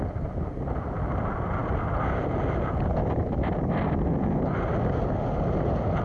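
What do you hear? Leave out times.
Wind from a paraglider's flight rushing over the camera's microphone: a loud, steady rush that swells and eases.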